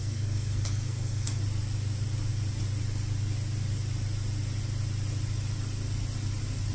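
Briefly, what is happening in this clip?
Steady low hum from the room, with a few faint sharp clicks of someone eating by hand.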